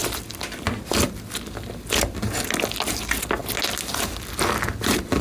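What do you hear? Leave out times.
Hands squeezing and kneading a large mass of store-bought slime mixed with clay and makeup: irregular sticky squishing with crackling pops of trapped air.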